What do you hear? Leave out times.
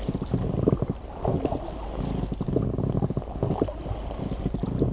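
Oars of an inflatable boat being rowed: irregular knocks and watery splashes, over a steady low wind rumble on the microphone.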